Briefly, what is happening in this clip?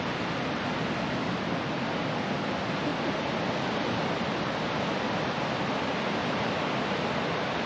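Ocean surf washing onto a beach.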